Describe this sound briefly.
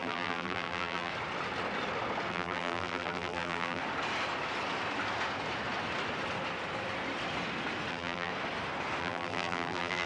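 Long freight train passing close at speed behind an electric locomotive: a loud, steady rumble and rattle of the wagons, with the wheels clicking over the rails.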